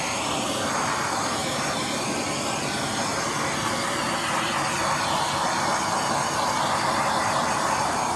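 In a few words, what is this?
blowtorch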